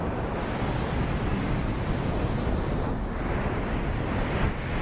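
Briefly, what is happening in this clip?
Ocean surf: a steady rush of waves washing on a shore.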